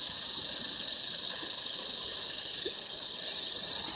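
Fidget spinner whirring freely on its steel ball bearing as it spins on the floor: a steady, hissy whir that eases slightly toward the end as it slows.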